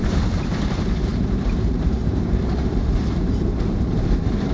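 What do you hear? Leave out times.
Cabin noise of a Boeing 737-200 landing, heard by the window over the wing: a loud, steady rumble of its Pratt & Whitney JT8D engines and rushing air.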